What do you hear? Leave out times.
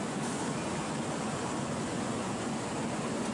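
Steady low drone and hum of a Kintetsu 2013 series electric train standing at a station platform, its onboard equipment running.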